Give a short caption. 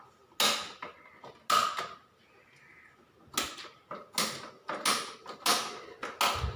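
Sharp clicks and knocks from hands working on the miniature circuit breakers and casing of an electrical distribution board, about ten of them at irregular spacing, each ringing briefly.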